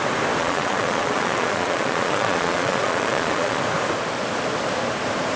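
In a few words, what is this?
river rapid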